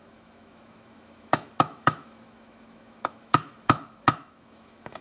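Plastic-faced hammer tapping dowel pins into the aluminium crankcase half of a Yamaha AT2 125: three quick taps, then four more after about a second's pause, each with a brief ring, and a few lighter clicks near the end.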